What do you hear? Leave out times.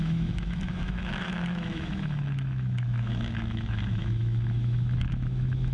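Ariel Atom 300's 2-litre supercharged engine running hard on track.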